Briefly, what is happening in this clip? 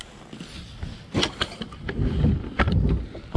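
Plastic fishing kayak being launched and got under way: irregular knocks and bumps on the hull and gear.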